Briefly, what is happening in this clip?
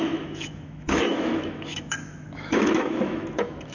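Loosened cylinder-head bolts being pulled out of a diesel engine and dropped.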